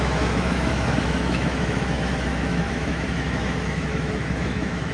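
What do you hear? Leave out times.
Diesel engine of heavy earth-moving equipment running under varying load.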